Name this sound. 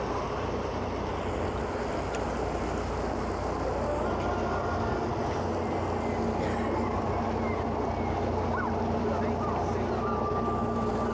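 boat engine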